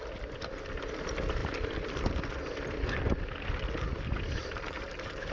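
Mountain bike rolling down a loose stony track: tyres crunching over rocks, with a steady low rumble and many short clicks and rattles from the bike over the bumps.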